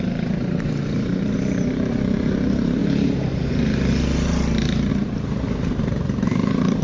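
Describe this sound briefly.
Small motorcycles running along a dirt road, one approaching, over a steady low rumble.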